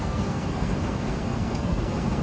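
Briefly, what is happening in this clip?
Steady low rumble inside the cabin of an Airbus A380 taxiing, its four engines at low taxi power.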